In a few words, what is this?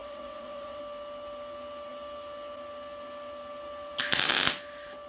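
MIG welder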